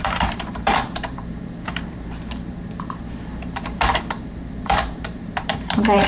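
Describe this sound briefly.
Typing on a computer keyboard: irregular single keystrokes and short runs of clicks, with pauses between them.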